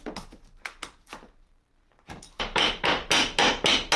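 A few light taps and clicks, then from about two and a half seconds in a steady run of sharp hammer blows, about four a second, while new hardwood floorboards are fitted into an old floor.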